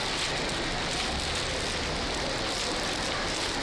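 Steady din of a busy city street, traffic and crowd noise blended into an even roar with no single sound standing out.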